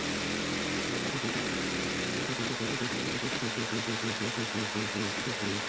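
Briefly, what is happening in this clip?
Pressure washer's engine running steadily under a spray hiss.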